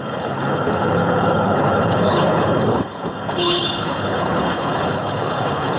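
Steady busy-street traffic noise with engines running, and a short horn toot about halfway through.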